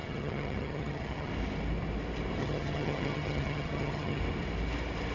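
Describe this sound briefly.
Steady engine and water noise of a sportfishing boat, with water churning at the stern and wind on the microphone.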